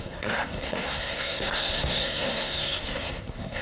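Cardboard box handled and opened: two light knocks, then about two seconds of scraping as the inner box slides out of its printed sleeve, with a thump at the end.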